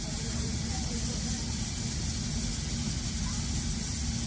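Steam hissing steadily and loudly from a steam locomotive standing in steam, over a low continuous rumble.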